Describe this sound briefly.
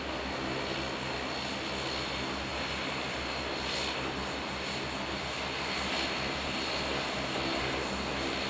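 Bombardier Dash 8 Q400's twin Pratt & Whitney PW150A turboprops running at taxi power: a steady propeller drone with a high turbine whine.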